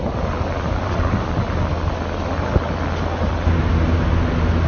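Electric fan blowing air at close range, its air stream buffeting the microphone in a steady low rumble.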